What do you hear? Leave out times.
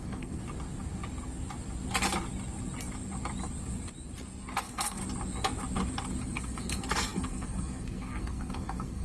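Scattered metal clanks and knocks from a two-wheel hand tractor with muddy cage wheels being rolled down ramps off a trailer.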